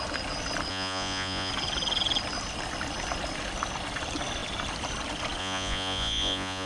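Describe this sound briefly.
Night insects chirping.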